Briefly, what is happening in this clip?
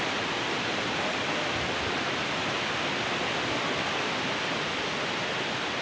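Steady, even rush of water from a shallow rocky stream with small cascades.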